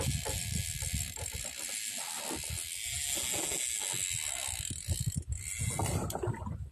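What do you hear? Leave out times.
Sea water lapping and splashing around a small boat, with wind rumbling on the microphone in patches. The sound cuts out briefly several times.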